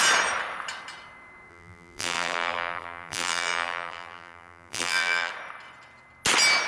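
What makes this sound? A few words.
carbine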